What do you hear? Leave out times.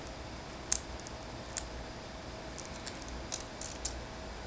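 Scattered light clicks and crackles from hands handling a tablet's glass digitizer and plastic bezel while peeling off adhesive, over a steady low hum.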